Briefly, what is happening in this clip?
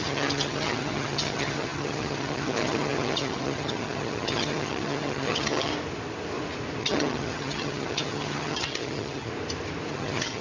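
Metal ladle stirring crayfish in a steaming stainless steel pot: irregular clinks and clicks of the ladle and shells against the pot over a steady hiss of the cooking.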